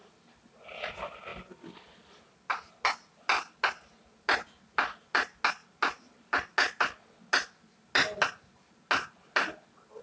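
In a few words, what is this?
taps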